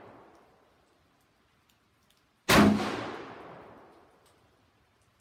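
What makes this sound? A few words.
handgun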